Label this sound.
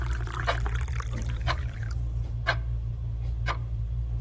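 clock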